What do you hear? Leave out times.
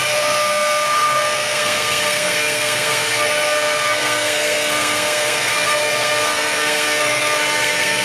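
CNC router cutting wood: the spindle motor runs with a steady hiss under several whining tones that come and go and shift in pitch as the cutter's load changes.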